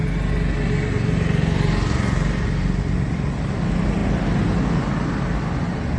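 Roadside traffic: a steady low engine hum with vehicles passing on the road, swelling about one and a half seconds in and again near the end.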